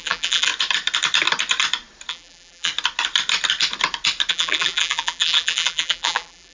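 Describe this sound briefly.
Fast typing on a KBDfans Tofu 60% aluminum-case keyboard with stock Gateron Brown tactile switches (55 g) on an aluminum plate, with GMK keycaps.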